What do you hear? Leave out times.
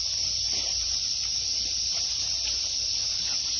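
Insects chirring in a steady, high-pitched chorus in the forest.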